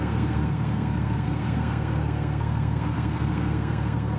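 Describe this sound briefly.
Towboat's engine running at a steady drone under load while towing a sailboat astern, with the wash of the wake around it.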